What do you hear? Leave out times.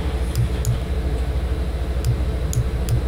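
Computer mouse clicking and scrolling: about six sharp, separate clicks at irregular intervals, over a steady low hum.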